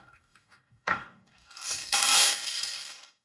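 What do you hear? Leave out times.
Coffee beans poured and rattling into the clear plastic hopper of a Baratza Sette 270 grinder. A few light knocks come first.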